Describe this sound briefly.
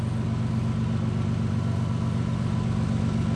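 Diesel freight locomotive's air horn sounding several long blasts.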